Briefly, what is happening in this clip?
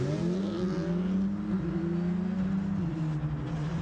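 Skoda Fabia RS Rally2's 1.6-litre turbocharged four-cylinder engine driving on track.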